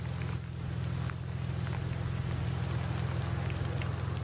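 A steady low hum with faint, scattered short ticks over it.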